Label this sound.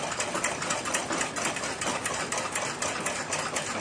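timepiece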